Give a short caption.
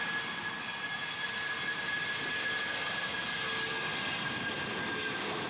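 United Airlines Boeing 757-300's jet engines spooling up to takeoff thrust for its takeoff roll.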